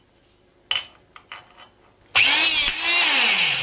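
VEVOR MHP-20 900 W electric hydraulic hole punch working a steel plate. There is a knock of the plate against the die about a second in. About two and a half seconds in, the punch's motor starts with a loud whine that falls steadily in pitch for about a second and a half, with a sharp crack partway through as the punch shears a hole through the steel.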